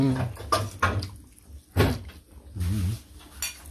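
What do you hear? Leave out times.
Crockery and a metal serving spoon clinking a few times against bowls and a pot, between short low male voice sounds.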